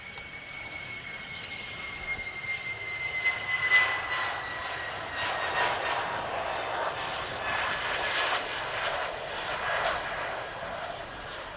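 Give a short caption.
Mitsubishi F-2 fighter's single turbofan engine.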